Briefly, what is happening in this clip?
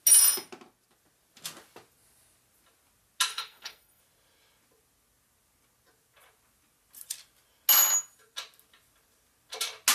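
Steel hand tools clinking on a steel workbench as they are picked up and set down: a scattering of sharp metal clinks with quiet gaps between, a few of them ringing briefly.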